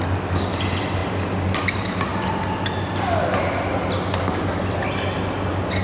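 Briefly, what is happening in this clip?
Badminton doubles rally.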